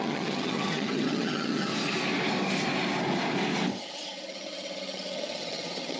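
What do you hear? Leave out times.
Propane weed burner torch running with a loud, steady rush of flame as it reheats the cast-steel Dana 60 axle housing.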